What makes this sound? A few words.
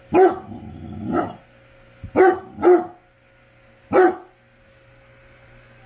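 dog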